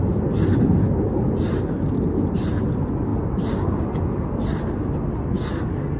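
A man breathing out hard in short, hissy puffs about once a second, one with each crunch, over a steady low rumble.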